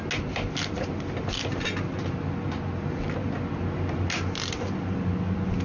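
A handful of light, irregular clicks and clinks of hand tools working the 10 mm axle pinch bolts on a dirt bike's fork leg, over a low steady hum.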